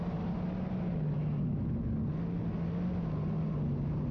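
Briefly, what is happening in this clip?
Chevrolet V8 engine of a dirt modified race car running hard at racing speed, heard from inside the cockpit.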